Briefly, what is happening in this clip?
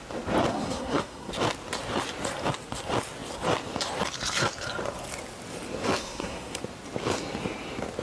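Crunching and chewing of a mouthful of fine, powdery pink frozen ice, picked up close by a clip-on microphone.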